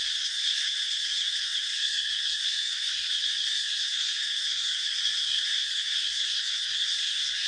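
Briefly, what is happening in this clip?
Cicadas singing.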